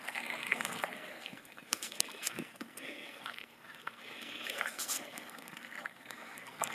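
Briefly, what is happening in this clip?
Shallow water lapping and splashing at the water's edge, with a few sharper little splashes.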